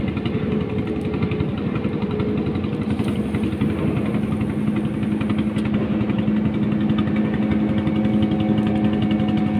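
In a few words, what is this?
engine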